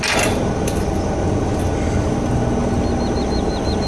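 A short, sharp noisy burst about a quarter-second in, then quiet rural ambience with a low steady hum; near the end a small bird gives a quick trill of about ten falling chirps.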